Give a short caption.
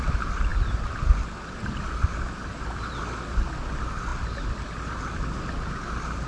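Wind buffeting the microphone in an uneven low rumble, over a steady higher background hum, with a few faint knocks.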